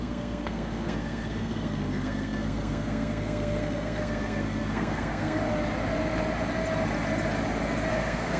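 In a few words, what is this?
excavator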